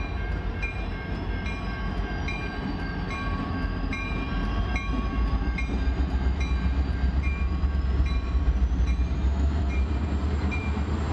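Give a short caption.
CN diesel freight locomotives rumbling past at close range, hauling a string of empty tank cars.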